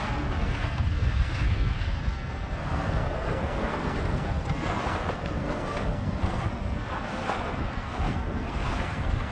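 Wind buffeting the microphone over small waves lapping on a sandy shore, a steady rushing noise with a heavy low rumble.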